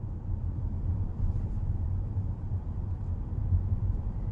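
Steady low rumble of road and engine noise inside the cabin of a moving 2018 Mercedes-Benz A-Class.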